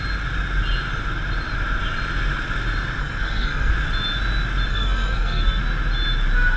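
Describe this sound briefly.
Motorbike traffic heard from a riding scooter: a steady low rumble of engines and road noise.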